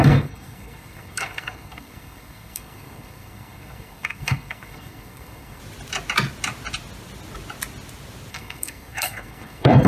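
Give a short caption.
Hand-work noises from wiring inside a tuner chassis: scattered small clicks and taps of pliers, wires and plastic wire connectors.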